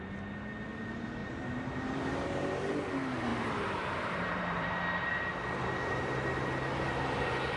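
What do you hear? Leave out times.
Airbus A319's twin IAE V2500 jet engines spooling up for takeoff.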